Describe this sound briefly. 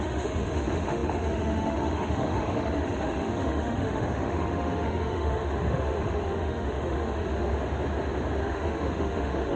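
Freight train boxcars rolling past.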